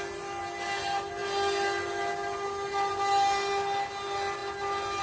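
Windcam multi-spindle CNC wood-carving router running, its spindles giving a steady whine of several held pitches over the hiss of the bits cutting wood.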